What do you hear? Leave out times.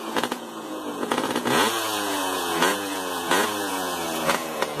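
Yamaha 125 two-stroke single-cylinder dirt bike with an FMF PowerCore 2 silencer, revved over and over. Each throttle blip shoots the pitch up and lets it fall back.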